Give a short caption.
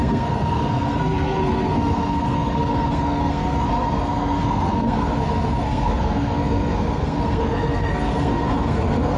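SMRT Kawasaki–CSR Sifang C151A metro train car running between stations, heard from inside the car. A steady rumble of wheels on rail with a constant hum.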